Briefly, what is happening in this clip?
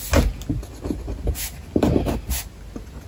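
Pen on notebook paper marking dots and a line under a written word: a few faint, short scratches and taps.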